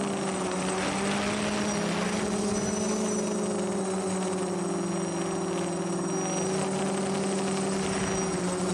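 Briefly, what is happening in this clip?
DJI F450 quadcopter's four brushless motors and propellers humming steadily in flight, heard up close from the camera mounted on the frame.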